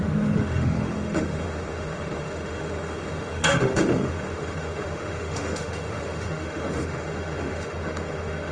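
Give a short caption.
Truck engine running steadily, with a few sharp knocks.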